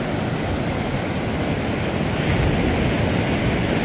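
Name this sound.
surf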